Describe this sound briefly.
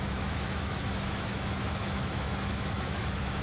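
Steady rush of airflow and engine noise heard inside an airliner cockpit in cruise.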